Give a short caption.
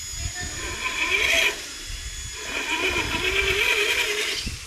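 Traxxas TRX-4 1/10-scale RC crawler's electric motor and gearbox whining as it crawls over rock, in two spells of throttle.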